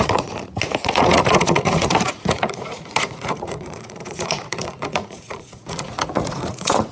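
Toy packaging of cardboard, plastic and paper being handled and unpacked: rapid irregular clicking and rustling, with a few louder clicks near the end.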